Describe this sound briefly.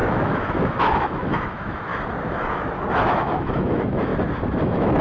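Wind buffeting the microphone of a camera carried on the move, a loud rumbling rush of noise.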